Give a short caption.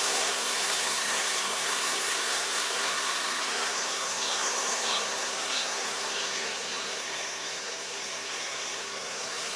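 Kubota four-row combine harvester running while cutting rice: a steady, loud, hissing machine noise of engine and threshing.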